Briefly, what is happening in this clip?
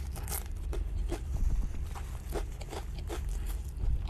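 Close-miked mouth sounds of a person eating crispy fried skewer food.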